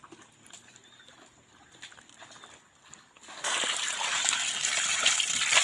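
Muddy water poured from a bucket onto a net full of fish, splashing loudly for about three seconds, starting about three and a half seconds in after a quiet stretch of faint small ticks.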